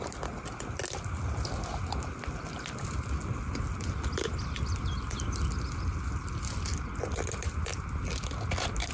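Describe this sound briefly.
Fish being cleaned by hand in shallow water.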